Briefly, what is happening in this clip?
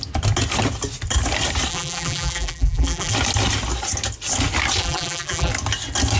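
Hands rubbing and scrubbing salted pieces of raw fish in a stainless steel bowl, an irregular wet rubbing and scraping, washing the fish with salt.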